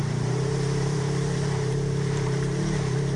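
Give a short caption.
Four-wheeler engine running steadily under load.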